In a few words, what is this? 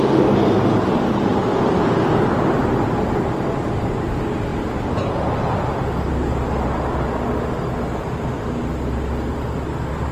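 warning siren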